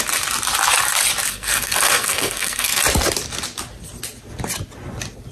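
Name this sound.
booster pack wrapper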